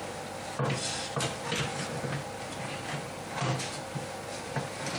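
Metal baking tray sliding out along the oven rack: a series of sharp clinks and knocks, the loudest about half a second in and about three and a half seconds in, over a faint steady hum.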